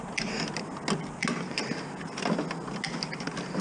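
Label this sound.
stove parts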